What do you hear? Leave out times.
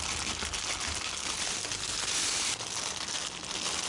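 Thin plastic crinkling and rustling as a disposable plastic glove and a plastic bag are handled while dried figs are packed.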